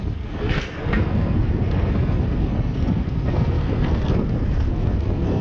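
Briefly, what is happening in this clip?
Wind buffeting a helmet-mounted camera's microphone, with the rumble of a mountain bike's tyres on a fast dirt and gravel descent.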